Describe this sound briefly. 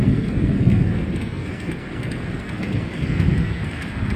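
Thunder rolling in two swells.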